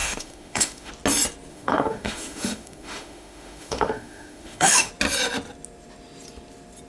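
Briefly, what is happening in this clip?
Chef's knife chopping sun-dried tomatoes on a wooden cutting board.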